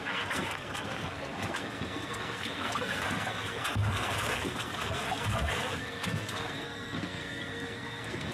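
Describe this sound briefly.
Water trickling and splashing around a fishing boat, with a steady rushing noise that swells and fades.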